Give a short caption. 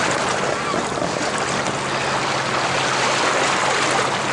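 Small harbour waves washing against a rock seawall.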